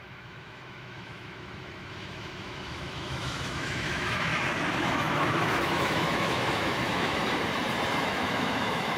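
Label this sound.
freight train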